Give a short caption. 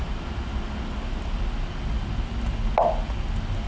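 Lichess board move sounds from the chess site: about a dozen short, clicky plops in quick succession, one for each move played by either side in a fast bullet game.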